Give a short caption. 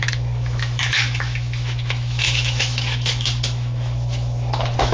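Close-miked eating of a king crab seafood boil.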